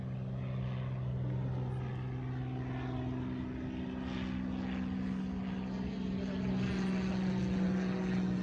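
Small single-engine propeller airplane flying overhead, its engine a steady drone that grows louder toward the end.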